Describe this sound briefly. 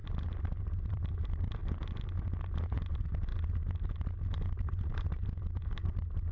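Steady low rumble of riding along a rough trail, picked up by a camera mounted on the rider or bike.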